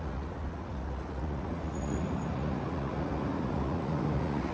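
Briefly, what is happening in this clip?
Street traffic noise, steady.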